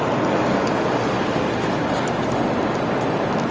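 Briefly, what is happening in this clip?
Street traffic at a distance.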